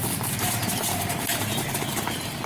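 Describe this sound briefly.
Many sneakers' footfalls on paving, an irregular pattering of steps as a group of runners jogs in place lifting their knees.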